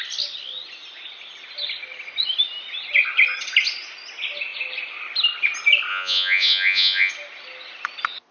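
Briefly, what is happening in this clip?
ANFURIG HFD-600 white noise machine playing its 'Forest' sound through its speaker: recorded birdsong, many quick chirps and trills.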